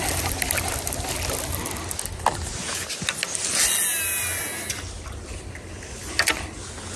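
Steady low hum of a fishing boat's motor with a few sharp clicks of fishing tackle. About three and a half seconds in comes a short high whirr falling in pitch, the sound of line paying off a spinning reel on a cast.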